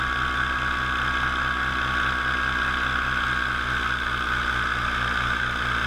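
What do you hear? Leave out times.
Top80 two-stroke paramotor engine and propeller running steadily at cruise in flight, a continuous loud drone.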